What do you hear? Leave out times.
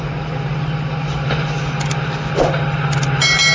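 Train sounds.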